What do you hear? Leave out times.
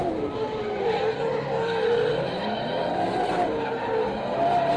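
A Nissan S15 Silvia's swapped-in 2JZ-GTE inline-six, heard from inside the cabin, revving up and down hard through a drift, with tyres squealing and skidding.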